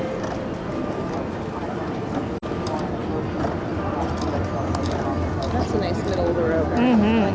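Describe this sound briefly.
Casino floor ambience: a steady murmur of distant voices and machine hum, with a few brief steady tones and scattered light clicks.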